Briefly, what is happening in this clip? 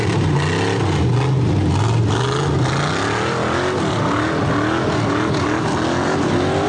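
Rock bouncer buggy's engine running hard under load on paddle tires, climbing a dirt hill.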